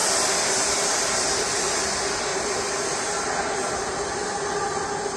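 Metro train running in the tunnel: a steady rumble with a bright hiss, slowly getting quieter.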